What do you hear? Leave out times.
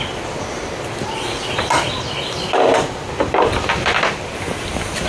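Hand tools being handled and set down while a wire is stripped: a few sharp clicks and clacks.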